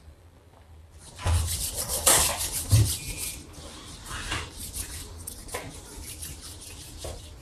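Rustling and rubbing from objects being handled, a dense cluster of scrapes and clatters starting about one and a half seconds in, then fainter scattered rustles.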